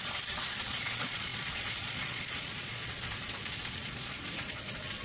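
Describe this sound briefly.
A tempering of dry red chillies, mustard seeds and cumin sizzling and crackling in hot ghee in a small pan. The sizzle slowly fades.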